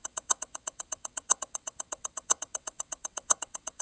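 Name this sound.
watch movement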